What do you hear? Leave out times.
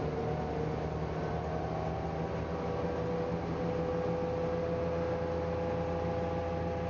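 The tug's EMD 16-567CCL engine, a Roots-blown sixteen-cylinder two-stroke diesel, revs up as the tug gets under way.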